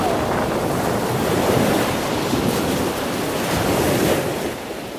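Ocean surf breaking and washing in, with wind buffeting the microphone. The rushing drops away about four and a half seconds in.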